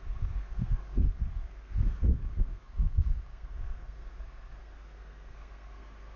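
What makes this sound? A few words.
thumps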